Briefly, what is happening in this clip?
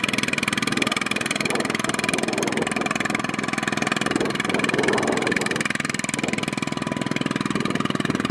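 Single-cylinder diesel engine of a two-wheel walking tractor running steadily under load while it hauls a loaded trailer through sticky mud.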